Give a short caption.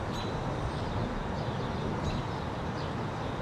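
Steady rush of wind and road noise from a moving ride along a street.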